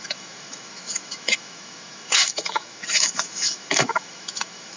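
Trading cards and card packs being handled on a desk: a few light clicks and taps, the sharpest about two seconds in, with brief soft rustling of card stock.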